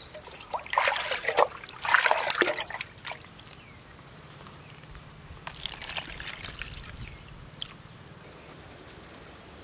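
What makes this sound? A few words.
pouring juice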